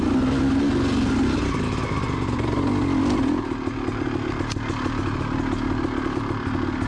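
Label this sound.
dirt bike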